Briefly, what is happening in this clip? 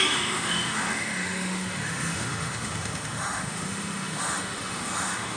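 Street traffic: motor scooters and motorcycles passing with a steady engine hum.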